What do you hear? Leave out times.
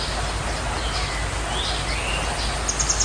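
Birds calling over a steady outdoor hiss.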